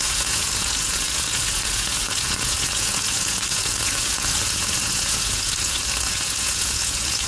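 Chopped fresh coriander and cumin seeds sizzling in hot oil in a frying pan: a steady hiss with scattered crackling pops, the tempering (tadka) for dal being fried.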